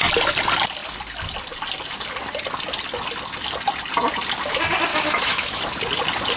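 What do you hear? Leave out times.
Kitchen knife cutting through a raw cabbage on a wooden cutting board: crisp crunching slices and repeated knocks of the blade on the board.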